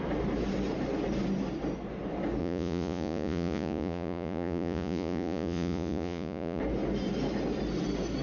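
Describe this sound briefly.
Locomotive-hauled passenger train passing close by, its coach wheels running over the rails in a continuous loud rumble.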